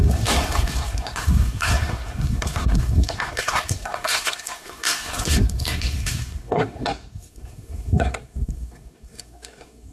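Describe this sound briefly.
Small plastic bucket on a rope dipped into a concrete water tank and hauled up full, water sloshing and splashing.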